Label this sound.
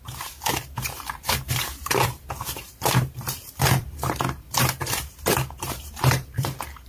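slime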